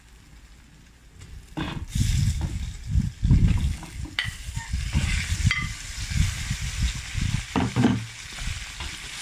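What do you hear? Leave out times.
Chicken pieces sizzling in hot fat in a black cast-iron cauldron over a wood fire, stirred with a metal skimmer.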